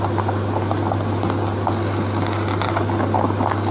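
Rabbits eating hay from a bowl: faint, irregular crunching clicks of chewing and rustling hay, several a second.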